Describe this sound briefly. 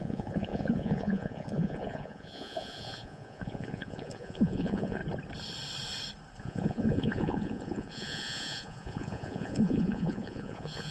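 Scuba diver breathing through a regulator underwater.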